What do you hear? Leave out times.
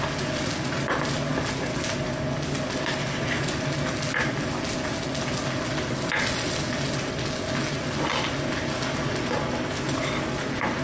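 Kitchen knife slicing kiwi fruit on a wooden cutting board.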